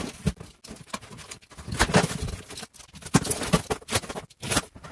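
A utility knife scraping and cutting through packing tape and cardboard on a parcel box, in scattered scratches and crackles; the loudest comes about two seconds in.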